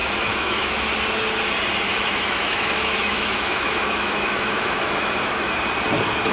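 Steady drone of factory-floor machinery and ventilation, an even noise with a faint low hum running through it. A few brief knocks come in near the end.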